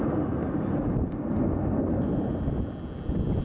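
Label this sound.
jet aircraft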